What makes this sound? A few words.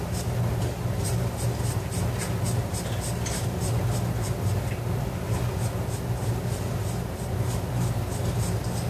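pencil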